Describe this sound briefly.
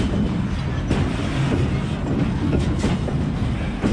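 Empty open-top freight wagons rolling past, wheels clattering over the rail joints with metallic knocks and rattles.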